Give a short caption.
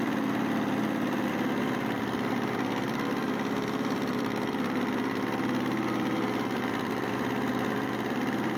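Goldoni 926 tractor engine running steadily under load, driving a rear-mounted rotary tiller through the PTO shaft as it churns the soil.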